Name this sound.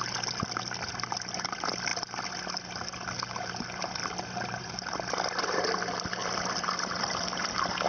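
stream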